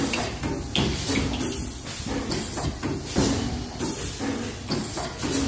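Fully automatic heat transfer label machine running: its pneumatic press cycles with short air hisses and clacks, repeating a little faster than once a second, over a steady low machine hum.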